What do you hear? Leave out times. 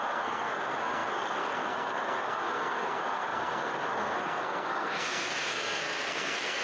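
Heavy rain falling steadily on trees and bare dirt ground, a dense even hiss.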